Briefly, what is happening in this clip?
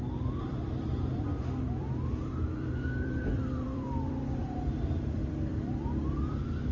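Ambulance siren wailing over a vehicle engine's steady drone.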